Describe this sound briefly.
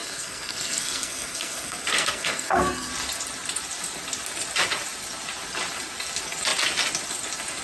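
Chicken pieces frying in hot oil in a skillet.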